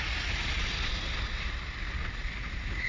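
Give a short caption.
Wind buffeting a bicycle-mounted action camera's microphone while riding, a steady low rumble with soft tyre and road hiss over it.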